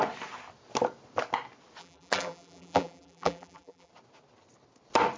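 Knife chopping on a wooden cutting board: a string of about nine sharp knocks at uneven intervals, some ringing briefly.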